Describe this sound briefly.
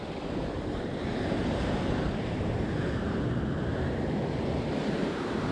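Shore-break waves breaking and whitewater washing over rocks, with wind buffeting the microphone.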